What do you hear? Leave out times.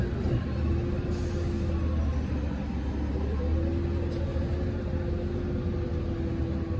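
City bus engine and transmission.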